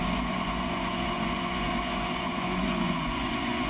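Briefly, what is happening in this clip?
Spec Racer Ford race car engine running under way.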